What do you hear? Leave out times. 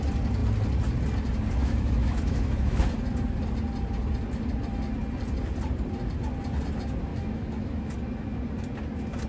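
Cabin noise of an Airbus A350-900 on its takeoff roll.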